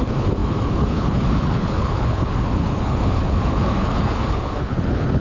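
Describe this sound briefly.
Steady road and wind noise of a vehicle driving at highway speed, a loud low rumble that holds even throughout.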